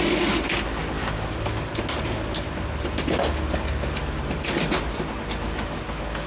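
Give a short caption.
Handling noise as a cardboard box and items on a cluttered bench are moved: scattered knocks, clicks and rustles.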